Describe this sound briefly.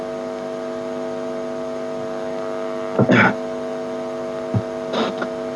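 Steady electrical mains hum, several even tones held level, with a few short voice sounds.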